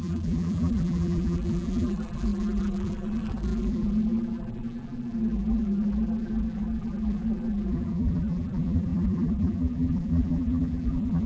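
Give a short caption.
Engine of a Toyota FJ40-based trial buggy heard from inside its open cab, running at low revs that rise and fall in short swells several times.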